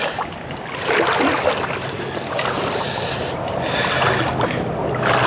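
Seawater splashing and sloshing around the legs with each stride of a person wading into shallow water, coming in repeated surges about once a second.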